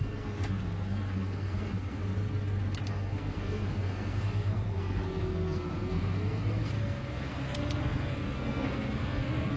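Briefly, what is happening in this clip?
Large tractor diesel engine running steadily under heavy ploughing load, heard from inside the closed cab: a constant low drone with faint tones above it that waver in pitch.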